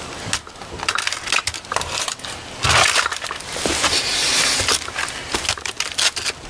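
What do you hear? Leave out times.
Handling noise: irregular rustling and crunching with scattered clicks and light knocks as a plastic laptop is turned around and propped up on a masonry post.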